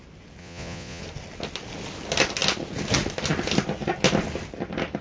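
A dog's pee pad being unfolded, crinkling and rustling in uneven crackles that grow louder from about two seconds in.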